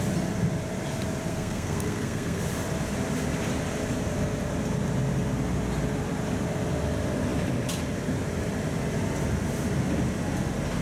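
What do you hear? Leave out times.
Volzhanin-5270 city bus heard from inside while driving: steady engine and road noise with a faint steady whine.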